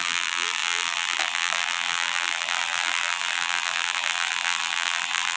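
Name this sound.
hiss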